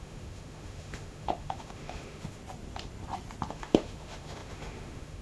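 Silicone spatula scraping beaten egg white out of a plastic bowl and knocking against the bowl and saucepan: faint scattered scrapes and soft taps, with one sharper tap about three and a half seconds in.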